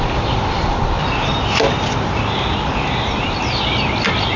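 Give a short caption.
Bursts of rapid clicking and single sharp knocks as a wooden high chair is clamped.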